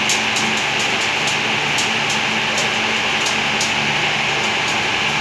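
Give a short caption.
Steady room noise: a low machine-like hum under an even hiss, with scattered faint clicks.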